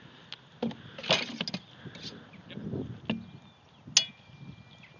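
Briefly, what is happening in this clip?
Swords clashing against each other and knocking on wooden shields in a sparring bout: a series of sharp strikes in quick clusters.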